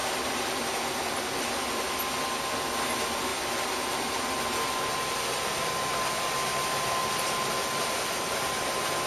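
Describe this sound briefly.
International Harvester combine harvesting corn, heard from inside the cab: a steady, loud mechanical drone from the engine and threshing works, with a constant high whine over it.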